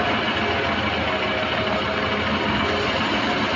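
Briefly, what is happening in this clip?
Car engine idling steadily.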